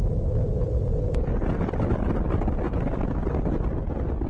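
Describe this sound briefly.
Deep, continuous rumble of a nuclear explosion.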